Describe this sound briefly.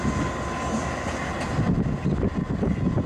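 GE AC4400CW diesel locomotive idling while it is turned on a roundhouse turntable, with a steady high whine over the engine rumble.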